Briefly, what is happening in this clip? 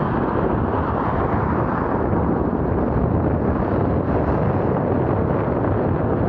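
Steady rushing noise of wind on the microphone and road noise while riding a bicycle.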